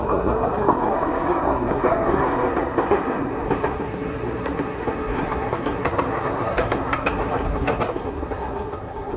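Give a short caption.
Ichibata Electric Railway two-car electric train running past.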